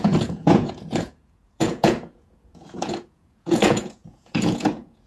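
Irregular metallic clanks and clatters, about seven in all, the loudest near the start: hand tools being rummaged through and moved about on a cluttered workbench.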